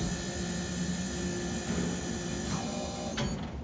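Lift's sliding doors closing: a steady motor whine with a low hum, stopping abruptly about three and a half seconds in.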